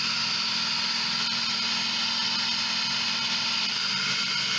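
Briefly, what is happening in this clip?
Electric food processor running steadily at full speed, its blade chopping slices of bread into crumbs.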